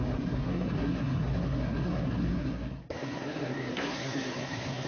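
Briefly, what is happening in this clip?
A vehicle engine droning steadily as it drives.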